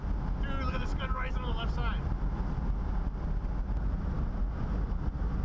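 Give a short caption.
Steady engine and road noise inside the cab of the Dominator 4 storm-chasing vehicle as it drives at speed.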